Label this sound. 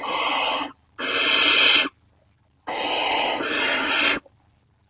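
barn owl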